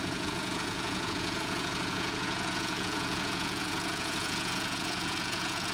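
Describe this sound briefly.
Engine of a Vogel&Noot Jet 3 Hydro walk-behind motor mower running steadily while it mows grass with its sickle bar.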